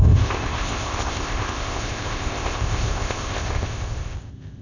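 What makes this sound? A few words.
frying food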